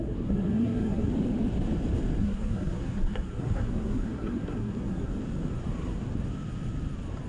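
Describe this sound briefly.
Wind rushing over the camera microphone in flight under a tandem paraglider: a low, gusty buffeting that swells and eases.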